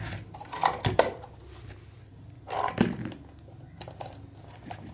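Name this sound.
toy motor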